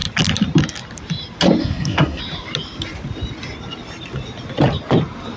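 A scattered series of short sharp clicks and knocks, irregularly spaced, with the loudest pair close together about four and a half seconds in.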